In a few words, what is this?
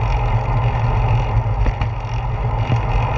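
wind noise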